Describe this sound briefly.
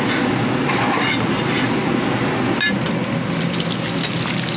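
Food frying and sizzling in a pan, with metal utensils clinking against it a few times, over a steady low hum.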